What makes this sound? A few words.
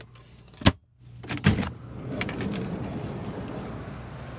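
hail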